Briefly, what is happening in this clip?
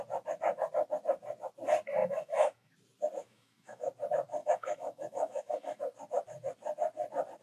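Pencil shading on paper.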